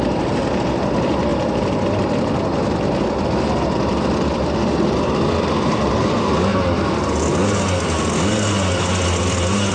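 Small two-stroke moped engine running as the moped rides slowly over grass, then settling into a steady idle in the last few seconds.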